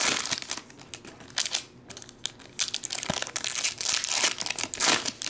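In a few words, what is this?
foil wrapper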